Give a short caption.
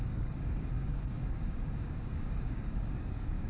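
A car's engine and tyre noise heard from inside the cabin while driving on a city road.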